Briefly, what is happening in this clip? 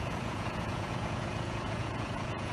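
Scania R420 truck's straight-six diesel engine running steadily while it drives the hooklift's hydraulics, as the hook arm swings.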